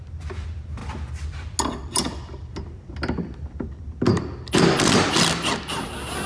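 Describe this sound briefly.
Light clicks and knocks of tools and parts being handled.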